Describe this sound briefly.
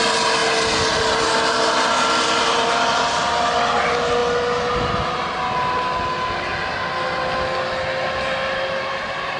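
A motor vehicle's engine drones steadily, its pitch creeping slowly upward as it grows gradually quieter.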